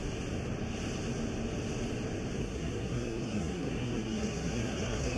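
Heavy diesel earthmoving machinery running steadily, a low, even engine noise with no breaks.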